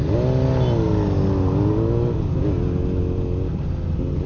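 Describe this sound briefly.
Honda CB600F Hornet's inline-four engine pulling away and accelerating.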